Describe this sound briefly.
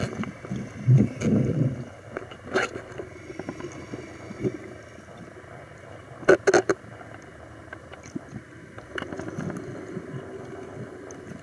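Muffled underwater sound picked up by a submerged camera: irregular water sloshing and bubbling.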